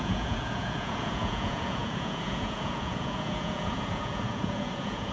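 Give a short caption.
Rotterdam RET metro train passing on the rails, a steady rumble of wheels and running gear.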